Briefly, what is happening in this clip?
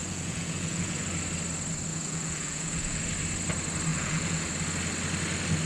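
An engine running steadily at idle, a low even hum, with a steady high-pitched insect drone over it.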